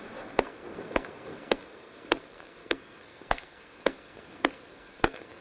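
Film sound-score effect: sharp clicks at a steady, even pace, a little under two a second, over a hiss that fades away, setting the sound of drops falling on dry soil.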